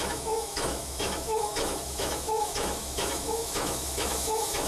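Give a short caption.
Small steam tank locomotive running.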